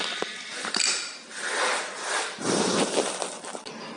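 Rustling and scraping handling noise, with one sharp click about a second in.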